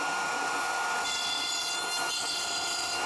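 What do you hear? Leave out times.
CNC router spindle whining steadily while an extra-long R4 ball-nose cutter mills Styrodur (extruded polystyrene foam), with a rough cutting hiss that swells and eases over and over as the tool moves back and forth through the foam.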